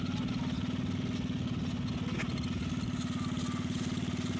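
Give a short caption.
Motorcycle engine running at a steady cruising speed, heard from the pillion seat while riding.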